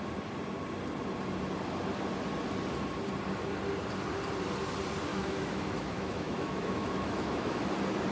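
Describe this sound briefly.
White Vande Bharat Express electric trainset rolling slowly past on the adjacent track.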